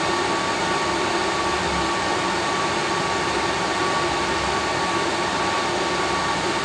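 Steady whirring of cooling fans in a telecom power-equipment room, with a thin steady whine over it.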